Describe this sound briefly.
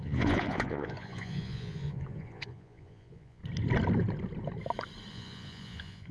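Scuba diver breathing through a regulator underwater.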